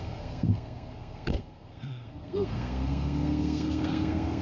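Vehicle engine running while driving through snow, with a single knock about one and a half seconds in. From about three seconds in the engine note grows louder and holds steady.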